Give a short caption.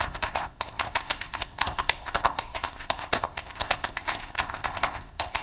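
Fast, irregular clicking that keeps going with only a few brief pauses, like rapid typing on a keyboard.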